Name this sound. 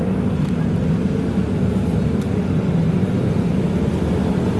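hammer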